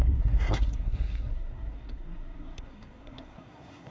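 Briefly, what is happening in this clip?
A car's power window being lowered.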